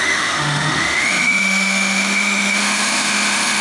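Countertop blender running on a thick pancake batter of cottage cheese, eggs, flour and milk: the motor's pitch rises over about the first second as it comes up to speed, then holds steady with a high whine.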